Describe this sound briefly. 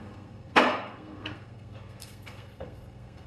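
Kitchen clatter as things are handled and put away.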